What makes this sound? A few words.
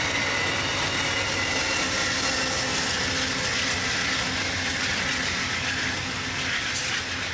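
passenger train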